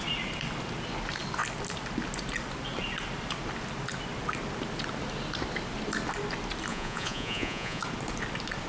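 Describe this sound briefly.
Wet, sticky clicking and crackling of an orange's flesh and membrane being pulled apart by fingers, heard very close up: many small sharp clicks at irregular intervals.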